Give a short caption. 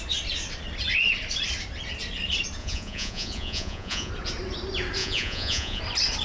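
A mixed flock of aviary birds chirping and calling together: a continuous chatter of short, high tweets with many quick rising-and-falling call notes.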